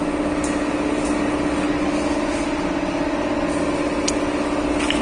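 Steady mechanical hum at an even pitch, with a few faint clicks over it.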